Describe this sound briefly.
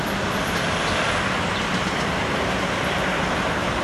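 Four-engined Boeing 747 jet airliner flying on its landing approach, a steady, even jet rumble.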